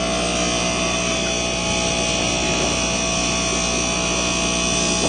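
Steady electrical hum with a faint buzz from fish-room equipment running, holding at an even level throughout.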